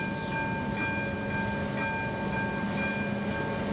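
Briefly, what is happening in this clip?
A level-crossing warning bell rings in a steady, even repeating rhythm while birds chirp.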